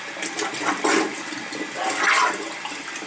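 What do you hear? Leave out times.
Rubber plunger being worked in water.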